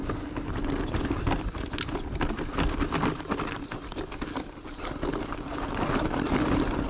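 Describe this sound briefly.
Chainless mountain bike coasting downhill on a rocky dirt trail: continuous wind noise on the rider's camera microphone with tyre rumble and frequent knocks and rattles from the bike over rough ground.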